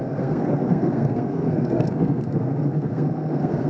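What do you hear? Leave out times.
Steady rushing noise of road bicycles riding in a tight bunch, tyres on asphalt with wind on a bike-mounted microphone.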